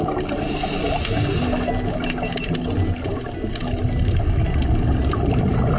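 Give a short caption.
Underwater sound of a scuba diver breathing on a regulator: a continuous rush and bubbling of exhaled bubbles.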